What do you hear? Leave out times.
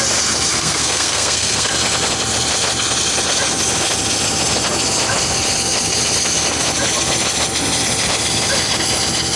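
Flux-cored arc welding on a steel railing.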